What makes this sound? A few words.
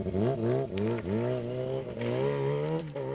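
motorcycle engine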